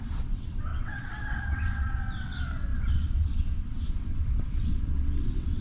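A rooster crows once, a single drawn-out crow of about two seconds starting about half a second in and dropping in pitch at its end. A couple of short clucks follow near the end, over a low rumble.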